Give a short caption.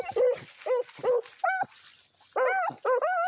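Rabbit hounds baying on a rabbit track.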